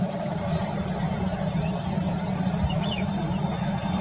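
Airbus A320-214's CFM56 jet engines running steadily at low taxi thrust as it rolls along the runway: an even hum and hiss with no rise in pitch. A small bird chirps over it in quick repeats, about three a second.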